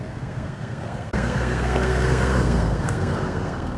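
Motorcycle engines running close by on a road. The sound steps up suddenly about a second in, with a stronger low rumble, then eases off near the end.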